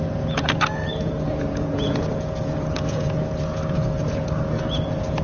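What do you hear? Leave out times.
A steady low mechanical hum.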